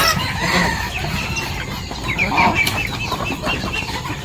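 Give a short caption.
A flock of chickens clucking and calling while they peck at scattered grain, with a rooster crowing a couple of times.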